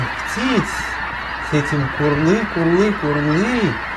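A flock of geese honking in flight: one call about half a second in, then a run of several honks through the second half, over a steady hiss.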